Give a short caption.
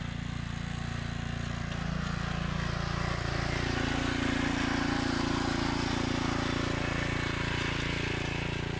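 VST Shakti 5PR walk-behind paddy reaper running steadily under load as it cuts rice, its Honda engine and reciprocating cutter bar working together.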